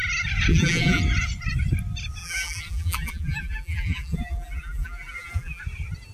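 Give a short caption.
Wind rumbling on the microphone on an open field, with a series of short, higher-pitched calls or tones heard over it several times.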